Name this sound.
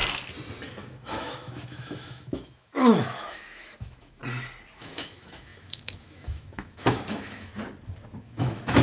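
impacts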